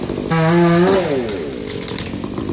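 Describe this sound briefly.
Chainsaw cutting at the base of a tree, its pitch falling away as it comes off the throttle.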